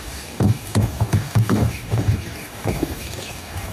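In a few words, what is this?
fishing reel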